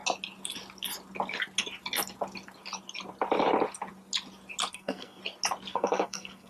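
Close-miked chewing of a crunchy taco shell: many small, irregular crunches and wet mouth clicks.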